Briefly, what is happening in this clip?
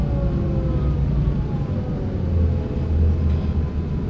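A 2009 MAN NM 243 midibus heard from inside, its six-cylinder D 0836 diesel and ZF Ecomat automatic gearbox running with a steady rumble and scattered rattles.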